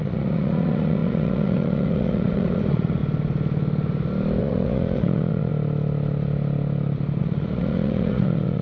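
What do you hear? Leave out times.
Vespa scooter's big-bore engine, fitted with a 63 mm kit and still being run in, pulling along at a steady cruising note. The revs climb and settle back several times as the throttle is opened and eased.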